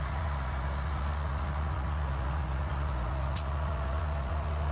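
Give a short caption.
Fendt Favorit 818 tractor's six-cylinder diesel engine running steadily under load while pulling a seed drill through tilled soil.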